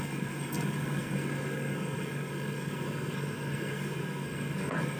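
Steady low machine hum with an even hiss, and one sharp knock near the end.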